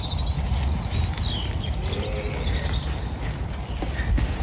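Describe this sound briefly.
Soft footfalls on grass from trotting Zwartbles sheep and a person walking, over a low rumble.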